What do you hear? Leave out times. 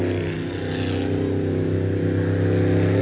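Supercharged pickup truck engine held at high revs in a burnout.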